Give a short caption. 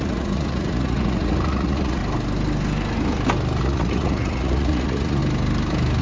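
Evinrude 40 outboard motor idling steadily.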